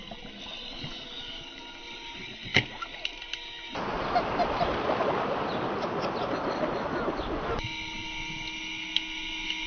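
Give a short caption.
The brushless motor and propeller of a 3D-printed torpedo whine steadily, heard through water.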